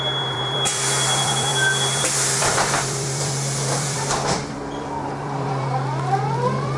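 Škoda 14Tr trolleybus heard from inside: the folding doors shut with a few knocks, then the electric traction drive starts to whine in several rising pitches as the trolleybus pulls away from the stop. A steady low hum runs underneath throughout.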